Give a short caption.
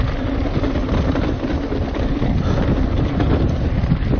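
Wind buffeting the microphone of a camera carried on a moving mountain bike, with a steady rumble from riding over a dirt trail.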